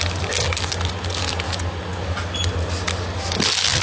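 Plastic-wrapped groceries handled and set into a plastic shopping basket: light clicks and rustles, then a louder rustle of packaging about three and a half seconds in. A steady low hum lies underneath.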